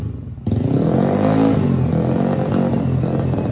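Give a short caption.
Modified Yamaha Aerox scooter's single-cylinder engine running on its stand for a warm-up, the throttle repeatedly opened and eased off.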